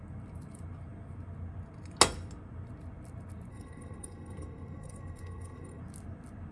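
A metal spoon against a glass baking dish: one sharp clink about two seconds in, then faint light scrapes and taps as the spoon spreads bean paste, over a steady low hum.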